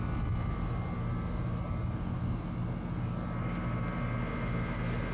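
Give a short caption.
Air-conditioner unit running.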